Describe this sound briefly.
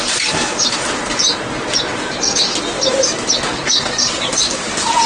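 Cardboard, foam and plastic packing being lifted off and handled: rustling.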